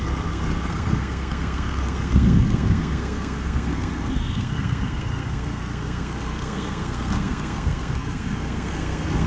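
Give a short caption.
A small two-wheeler engine running steadily under way.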